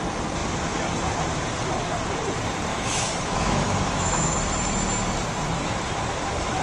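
Busy street and crowd ambience with traffic noise. About three seconds in, a heavy vehicle's air brakes let out a short hiss, followed by the vehicle's engine running low for a couple of seconds and a thin, high, steady squeal lasting about a second.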